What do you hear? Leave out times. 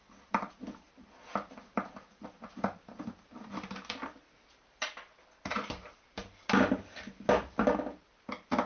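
Hand-tool work on a baby stroller wheel: a screwdriver turning in the plastic hub, and irregular clicks, scrapes and knocks of plastic parts being handled as the wheel is taken apart. A few sharper knocks stand out.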